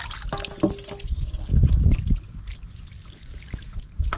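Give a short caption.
Water trickling and dripping from a woven bamboo fishing basket held over a shallow pool.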